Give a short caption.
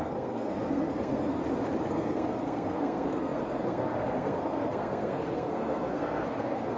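A 7.5-inch gauge ride-on live steam train rolling along the track, heard from one of its riding cars: a steady, even rumble of wheels on rail with no break.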